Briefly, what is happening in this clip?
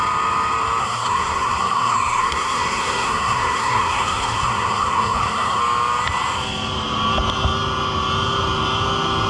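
Yamaha SXR 600 snowmobile's three-cylinder two-stroke engine running under throttle while riding.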